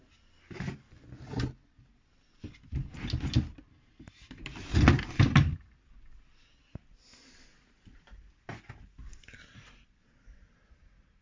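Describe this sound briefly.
Someone rummaging through belongings: a dresser drawer sliding open and shut, and objects knocked, shifted and rustled.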